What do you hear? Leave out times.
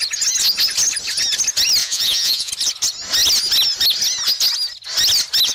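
Konin sunbirds singing: a loud, unbroken stream of high, rapid chirps and twitters. This is a sunbird lure-call recording, played to draw sunbirds in and provoke rival males.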